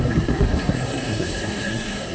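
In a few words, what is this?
underwater noise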